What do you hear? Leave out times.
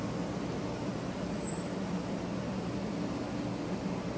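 A 500 series Shinkansen bullet train pulling into a station and slowing to a stop.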